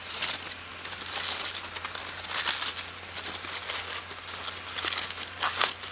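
Aluminium foil crinkling as a foil-wrapped parcel is unwrapped by hand, in irregular crackly rustles.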